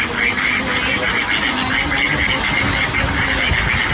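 Ducks quacking in a quick repeated series, about four or five calls a second, growing stronger in the second half, with a low rumble near the end.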